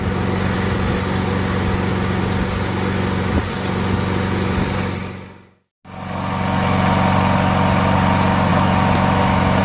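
Steady low machine hum, like an idling motor. It cuts out briefly about halfway through and comes back unchanged.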